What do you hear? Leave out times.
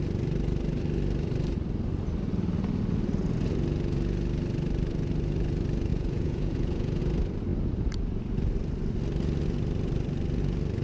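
Go-kart's 200cc engine running under way, its note rising and falling repeatedly as the throttle is opened and eased through the corners.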